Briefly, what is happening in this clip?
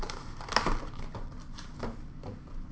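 A sealed trading-card box being unwrapped and opened by hand: wrapper crinkling and tearing, cardboard lid and packaging rustling, in irregular bursts of crackles and clicks.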